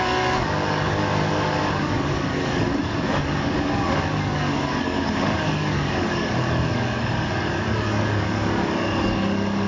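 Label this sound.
race car engine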